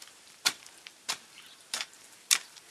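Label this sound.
hoe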